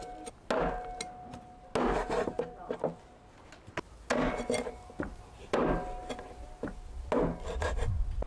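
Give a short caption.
Kitchen cleaver chopping lamb ribs apart on a wooden chopping board.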